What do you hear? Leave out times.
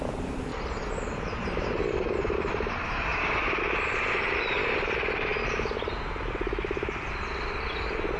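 Frogs croaking.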